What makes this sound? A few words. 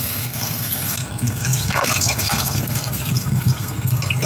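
dishwashing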